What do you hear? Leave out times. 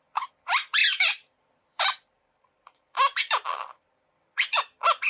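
Quaker parrot (monk parakeet) chattering: a string of short squeaks and chirps, many sliding up or down in pitch, coming in quick clusters with brief pauses between.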